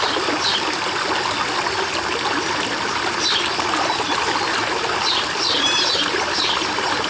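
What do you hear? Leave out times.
Creek water running steadily.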